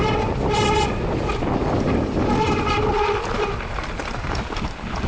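Wind buffeting the helmet-camera microphone and the rumble of a mountain bike riding fast down a rough trail, with a few short droning tones around one second and two and a half seconds in.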